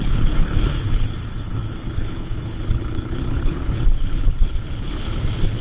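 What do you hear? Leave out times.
Quad ATV engine running as it rides over a dirt trail, with wind noise on the microphone.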